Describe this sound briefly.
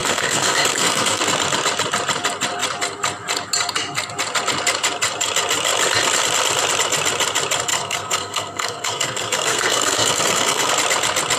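Domestic sewing machine stitching piping onto a fabric hem.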